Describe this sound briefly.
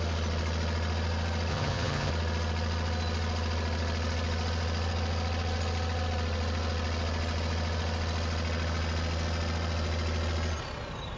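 Caterpillar 977K track loader's diesel engine running steadily as the machine drives.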